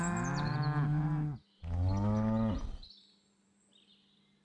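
Cow mooing: two long calls, one right after the other.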